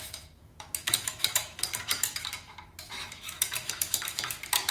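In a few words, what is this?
metal scraping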